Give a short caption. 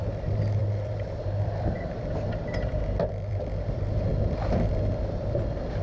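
Twin outboard motors running steadily with the boat under way, over a wash of wind and water noise.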